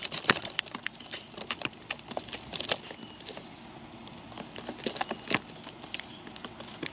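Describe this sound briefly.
Birds feeding on scattered seed: a dense patter of pecking taps, with a few short, high chirps now and then.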